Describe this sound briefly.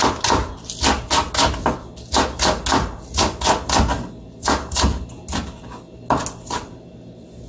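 Chef's knife chopping green onion on a bamboo cutting board.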